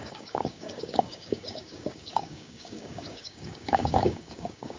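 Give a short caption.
A dog chewing and gnawing on something held between its paws, making irregular crunches and clicks of its teeth.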